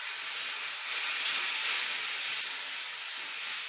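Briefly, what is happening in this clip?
Food sizzling in a hot pan of cooking curry.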